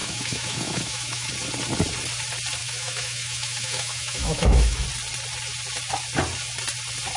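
Canned corned beef hash sizzling steadily as it fries in a nonstick skillet, with one dull thump about four and a half seconds in.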